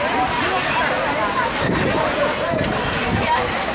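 Outdoor street ambience: a steady hum of traffic with faint voices in the background.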